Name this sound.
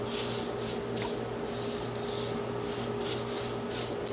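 paintbrush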